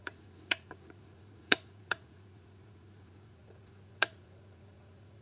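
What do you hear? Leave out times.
A steady low electrical hum, with a string of sharp, dry clicks over it.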